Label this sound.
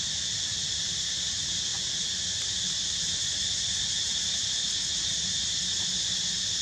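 insects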